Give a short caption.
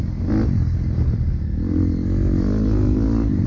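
KTM dirt bike engine revving hard as it is ridden around a motocross track.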